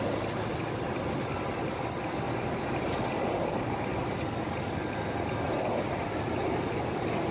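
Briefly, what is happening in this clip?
Car driving at highway speed.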